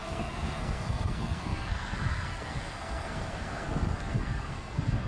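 Steady, fluctuating road and traffic rumble on a freeway, with wind buffeting the microphone and faint steady tones above it.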